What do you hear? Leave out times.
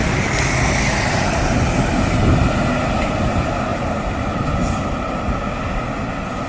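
An articulated city bus and a tram drive off along the street: a steady low rumble with a whine that slowly falls in pitch, fading as they move away.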